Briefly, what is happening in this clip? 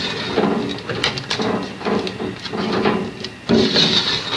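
A spatula stirring chicken pieces through a wet yogurt and tomato masala in a large metal pot, in irregular scraping strokes against the pot with a few sharp knocks on its side.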